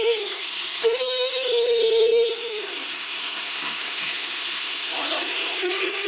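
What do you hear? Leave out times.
A young child's voice making long drawn-out wordless 'aaah' sounds, several in a row, the last one slowly rising in pitch, over a constant steady hiss.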